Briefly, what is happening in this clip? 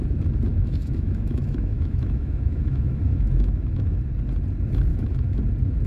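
Road noise inside a car driving on a cobblestone street: a steady low rumble from the tyres on the stones.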